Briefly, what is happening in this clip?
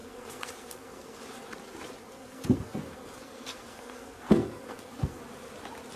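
Honeybees buzzing around the hives in a steady hum, with a few sharp knocks from the hive boxes and covers being handled.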